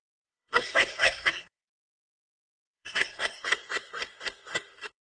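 A kitten mewing in quick, high-pitched cries, about five short mews a second: a run of about a second, then after a pause a longer run of about two seconds.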